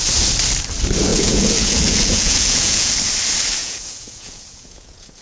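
Snowboard sliding over snow with a loud hiss, with wind rumbling on the microphone; it dies down about four seconds in.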